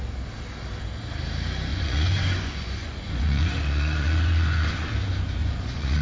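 Side-by-side UTV engine heard across an open field as a low rumble that swells and eases as the vehicle drives and accelerates, loudest about two seconds in, through the middle and just before the end.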